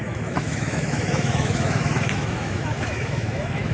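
Steady vehicle noise: an engine running under a hiss of road or wind noise, with a couple of faint clicks.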